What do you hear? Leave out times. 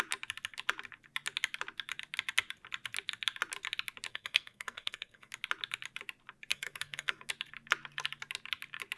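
Fast, continuous typing on a Kyuu custom mechanical keyboard with a brass plate, lubed C³ Tangerine R2 linear switches with UHMWPE stems, GMK keycaps and no sound dampening: a dense stream of keystroke clacks with only brief pauses.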